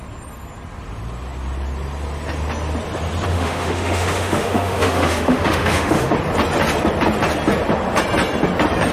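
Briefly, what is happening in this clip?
Elevated rapid-transit train, a Chicago 'L' train, approaching and passing on curved track. It builds from a low rumble to a dense, fast clatter of steel wheels over rail joints.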